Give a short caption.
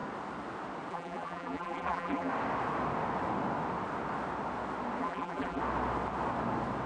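Steady rushing of a mountain river running over rocks.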